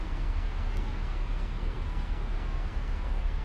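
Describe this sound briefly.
Steady city street noise: a constant low rumble of road traffic with no breaks.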